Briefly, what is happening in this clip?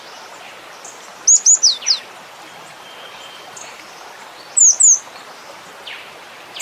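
Cinereous tit (gelatik batu) singing.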